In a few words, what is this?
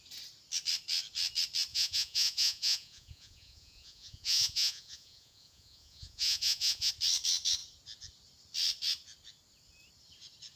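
bird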